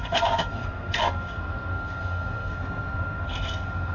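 BioLite CampStove 2's fan running at its medium setting, a steady whine over a low hum, with a few light clicks and knocks in the first second and a half and one more near the end.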